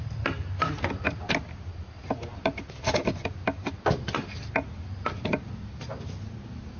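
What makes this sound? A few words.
hammering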